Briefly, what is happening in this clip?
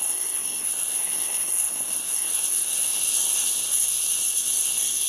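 Forest insects calling.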